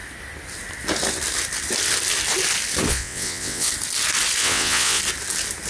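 Clear plastic poly bag crinkling and crackling as a folded T-shirt is handled and unfolded on it. It starts about a second in, with irregular sharp crackles, the loudest about three seconds in.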